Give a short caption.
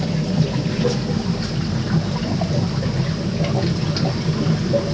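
Aquarium water running and splashing steadily, as the tank's water is circulated, with faint crackling ticks throughout.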